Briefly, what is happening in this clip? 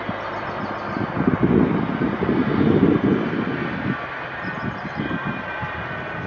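Indian Railways WDP4D diesel locomotive's two-stroke EMD engine running as it hauls an express train slowly toward the microphone. Wind buffets the microphone in irregular low gusts.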